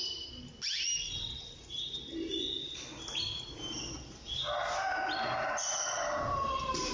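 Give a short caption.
Caged canaries chirping and calling in many short, sharp chirps and quick downward-sliding notes.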